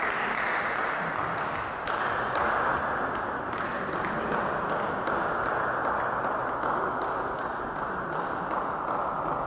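Table tennis balls clicking, a few sharp ticks a second, over a steady hiss of hall noise that slowly fades. A few brief high squeaks come about three and a half seconds in.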